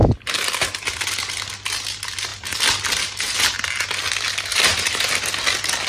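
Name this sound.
plastic bag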